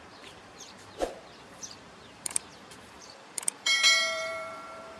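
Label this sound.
metal clang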